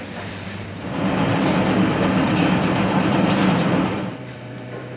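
Bakery machinery running: a steady mechanical rumble with a low hum, louder for about three seconds in the middle and dropping to a quieter hum about four seconds in.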